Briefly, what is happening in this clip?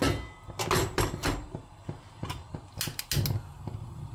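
Stainless-steel pressure cooker's lid being fitted and locked down: a string of metal clicks, knocks and light clatter.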